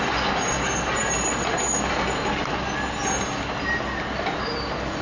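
Hydraulic excavators working a pile of scrap steel: diesel engines running under steel grinding and scraping, with short high metallic squeals and one sharp clank about two and a half seconds in.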